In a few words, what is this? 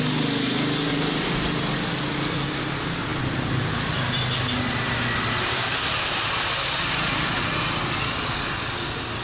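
vehicle engine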